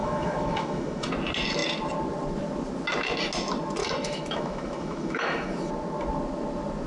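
Metal tools and engine parts being handled, giving light clinks and clanks in a few short clusters, with one sharper clank about five seconds in. A faint steady hum runs underneath.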